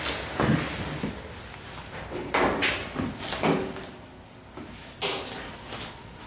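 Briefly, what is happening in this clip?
A struggling cat in a cone collar thrashing on a metal grooming table, making a run of sharp knocks and scrapes.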